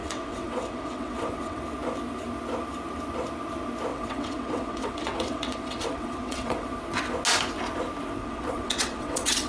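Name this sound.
bearing puller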